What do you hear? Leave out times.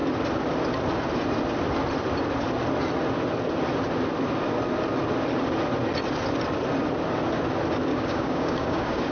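Caterpillar D11T bulldozer ripping rock: its C32 V12 diesel engine running steadily under load, with the clatter of its steel tracks as the rear ripper shank tears through the ground.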